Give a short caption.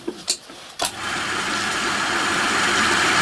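A few sharp clicks and knocks of metal on the machine vice.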